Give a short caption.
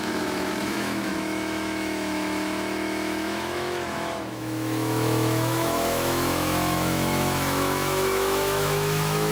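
Mopar 360 small-block V8 of a 1968 Dodge Dart drag car revving, its pitch rising and falling.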